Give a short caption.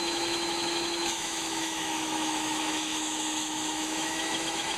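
Shop vac motor running steadily under a strong hiss of air, its hum wavering a little in pitch, while its hose drives a Lego three-cylinder air engine. The engine is running roughly rather than smoothly on the shop vac's air.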